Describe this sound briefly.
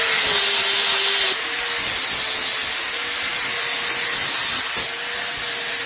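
Angle grinder grinding a hardened steel hammer head clamped in a vise.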